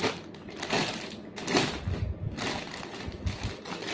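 Clear plastic packaging around a folded suit crinkling and rustling as it is handled, in a run of separate rustles.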